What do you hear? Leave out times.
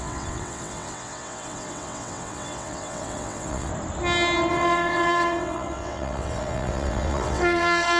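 Indian Railways electric locomotive air horns and passing express trains.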